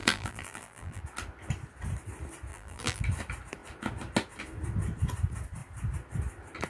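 Banbao plastic building bricks clicking as grey plates are pressed onto a baseplate's studs and handled: scattered single clicks, with a quick run of them near the end, over soft handling noise.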